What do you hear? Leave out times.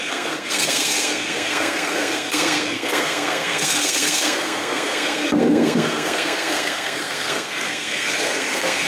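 Lego combat robots fighting: the whine of their small electric motors and spinning weapon, under repeated plastic clattering and knocks as Lego parts collide and break off.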